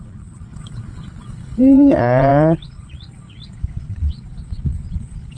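A single drawn-out vocal sound about one and a half seconds in, lasting about a second, its pitch rising briefly and then held. Faint bird chirps come and go behind it.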